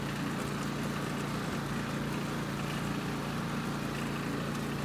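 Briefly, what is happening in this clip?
Ride-on lawn mower's small engine running steadily as the mower is driven, an even hum at constant level.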